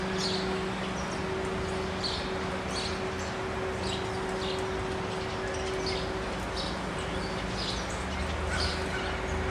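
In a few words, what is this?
bird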